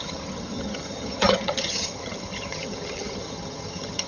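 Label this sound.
rocket sticks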